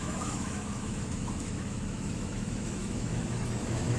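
Steady low rumble of background noise, growing louder near the end.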